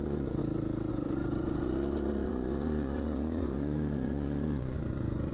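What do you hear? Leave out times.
2018 KTM 350 EXC-F's single-cylinder four-stroke engine under way off-road, its pitch repeatedly rising and falling as the throttle is opened and rolled off.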